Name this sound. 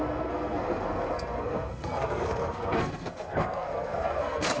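vehicle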